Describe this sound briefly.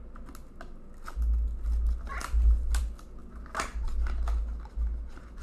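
Plastic wrapping crinkling and tearing as it is stripped off an Upper Deck Premier hockey card tin, with scattered handling clicks and bumps.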